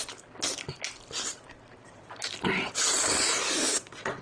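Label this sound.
eating noodles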